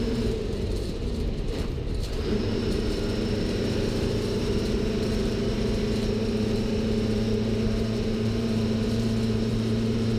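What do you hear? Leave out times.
1971 American LaFrance Aero Chief fire truck's engine running steadily under way, heard from the cab.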